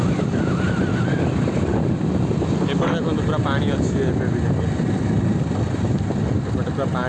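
A small vehicle engine running steadily with a rough low rumble of wind on the microphone, as the recorder moves along.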